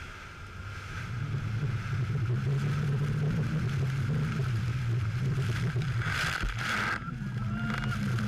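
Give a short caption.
Tour speedboat's engine running hard with a steady low drone, under a loud rush of water spray and wind on the microphone as the boat runs in close to the waterfalls.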